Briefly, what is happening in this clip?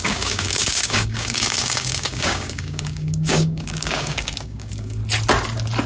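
Clear glue slime mixed with fishbowl beads and Bingsu beads being kneaded and pressed by hand: a quick, irregular run of wet crunches and bubble pops.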